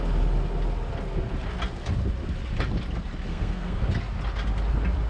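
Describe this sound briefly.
Case IH 1455 tractor running steadily while pulling a trailed sprayer loaded with liquid fertiliser across a field, heard close to the sprayer's wheel as a deep continuous rumble with occasional knocks and rattles from the rig.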